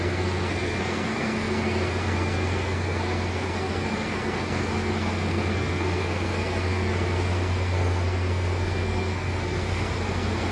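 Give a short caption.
Electric drives of a 100-ton double-girder overhead crane running as the bridge travels.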